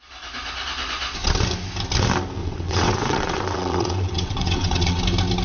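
A 2013 Jeep Wrangler Unlimited's engine starting and running with a loud, harsh grinding, which turned out to come from a failing starter.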